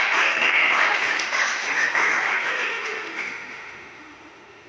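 Spectators applauding a point just won in a table tennis match, the clapping dying away over about four seconds.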